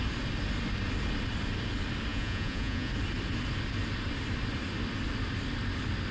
Taomi Ln., 埔里鎮種 Puli Township - In the parking lot
In the parking lot, Cicada sounds, Traffic Sound